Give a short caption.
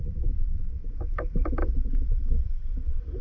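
Underwater ambience picked up by a camera in its waterproof housing: a steady low rumble of water moving past the housing as the diver swims.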